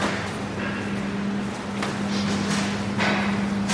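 A steady low hum, with a few faint knocks over it.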